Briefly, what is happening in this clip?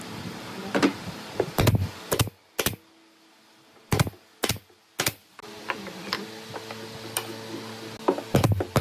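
Irregular sharp clicks and knocks of pine boards and trim pieces being handled and set against each other during birdhouse assembly.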